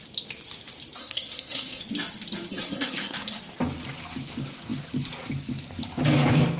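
Water running and splashing steadily, with faint clinks and voices in the background that grow louder near the end.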